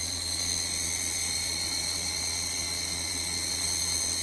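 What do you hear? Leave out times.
Bosch Maxx 6 VarioPerfect washing machine on its spin cycle: a steady hum from the motor and drum with a steady high whistle from the motor's newly replaced carbon brushes, which are still bedding in. The whistle is normal after a brush change.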